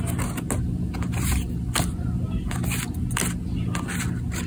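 Yu-Gi-Oh! trading cards being flipped through by hand: soft sliding with a few short, sharp card clicks, the clearest about two seconds in and again about three and a half seconds in.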